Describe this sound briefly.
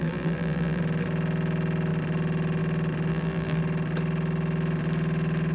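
Jura E8 super-automatic espresso machine brewing a shot into two cups.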